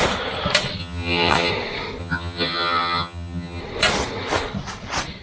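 A small wet-wood fire in a tent stove, burning poorly: sharp pops and crackles come at intervals, with several breathy puffs of air in between.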